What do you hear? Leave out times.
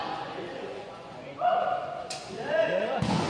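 Men's voices talking and calling out over a volleyball rally, with several sharp thuds of the ball being struck during play.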